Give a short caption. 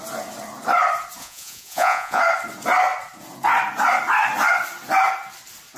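Small dog barking at a push broom, high-pitched barks coming in quick runs of several with short pauses between.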